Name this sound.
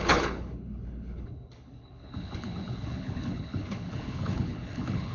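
stepladder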